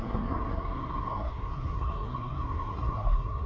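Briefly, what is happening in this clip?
Sotetsu Line electric express train running on the track, heard from inside the front car.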